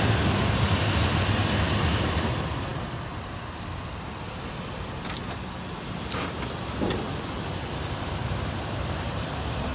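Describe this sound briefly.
2006 Toyota Sequoia's 4.7-litre V8 working under load as the SUV climbs a pitted sand hill on traction recovery boards without a run-up. The engine note swells in two long pushes with a short dip between them.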